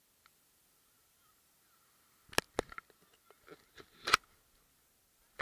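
Handling knocks on a camera sitting in shallow water as it is picked up and tipped over: a quick run of sharp clicks and knocks about two seconds in, and two more near the end, after a nearly silent start.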